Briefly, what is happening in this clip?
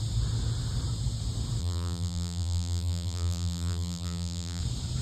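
Steady high-pitched outdoor hiss over a low rumble, with faint rustles of cut leafy tree branches being dragged and tugged across a lawn.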